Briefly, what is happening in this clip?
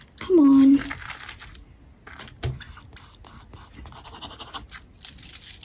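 Steel nib of a Cross Aventura fountain pen scratching across paper in repeated strokes, writing dry because the ink has not yet reached the feed.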